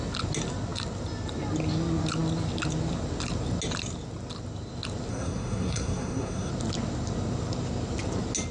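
Knife and fork clicking and scraping on a ceramic plate as a piece of pizza is cut, with chewing between the sharp clinks.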